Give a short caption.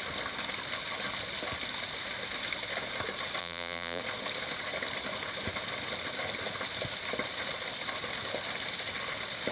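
Small waterfall splashing steadily into a shallow rock pool, an even rushing hiss of falling water.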